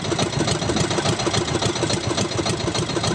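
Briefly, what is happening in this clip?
Small boat's engine running steadily at idle.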